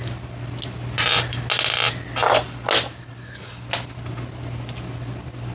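Small hard fidget-spinner pieces knocking and clicking on a wooden tabletop: a few light clicks, then a quick rattle just under two seconds in and a few more knocks up to about four seconds in.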